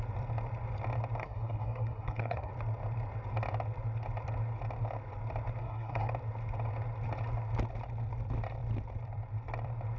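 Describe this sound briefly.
Steady rumble of a bicycle rolling over a wet concrete path, heard as wind and road vibration through a handlebar-mounted action camera, with scattered light knocks from bumps in the path.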